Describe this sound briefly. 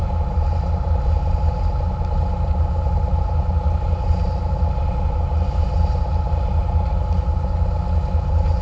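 Catamaran water bus's engines running steadily under way: a constant deep drone with a steady higher tone on top.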